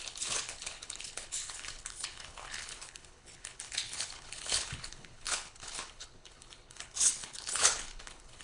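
The foil wrapper of a 2014 Topps Triple Threads football card pack crinkling and being torn open by hand, in irregular crackles and short rips.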